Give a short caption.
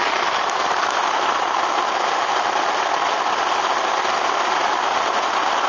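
Heavy downpour of rain hitting a pond's surface and a boat umbrella overhead: a steady, dense hiss of rain.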